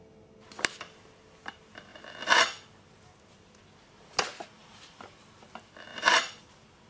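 A knife cutting into a chocolate cake on a plate. Sharp clinks of the blade against the plate and utensils are broken by two louder, longer cutting sounds, about two and six seconds in.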